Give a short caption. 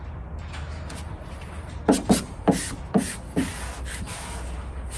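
Clear application tape being peeled off a freshly laid vinyl decal, with plastic-film crinkling.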